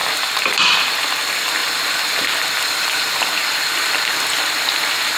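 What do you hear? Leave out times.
Wild boar pieces sizzling in a frying pan as red wine is poured in to deglaze, the sizzle slowly easing.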